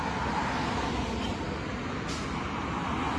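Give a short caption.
Road traffic: a car drives past close by.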